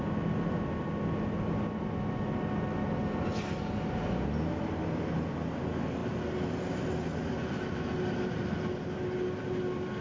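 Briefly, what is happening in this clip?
Claas Jaguar 960 forage harvester chopping maize, with a Fendt tractor and silage trailer running alongside.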